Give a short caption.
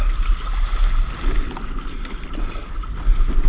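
Water sloshing and splashing against a stand-up paddleboard as it rides over sea waves, with a low wind rumble on the microphone.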